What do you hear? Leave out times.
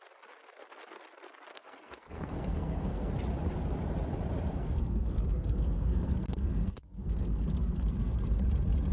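Jeep Cherokee XJ towing a trailer on a gravel road.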